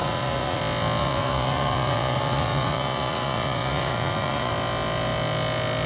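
Steady electrical hum made of several fixed tones, with a couple of faint clicks partway through.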